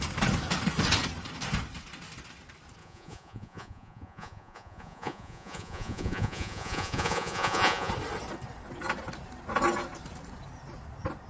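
Wooden boards and corrugated sheet metal from a demolished shed crashing and clattering as they tumble down a steep rocky slope. The clatter comes in bursts: heavily at the start, again in the middle and once more about nine and a half seconds in, over the low running of an excavator.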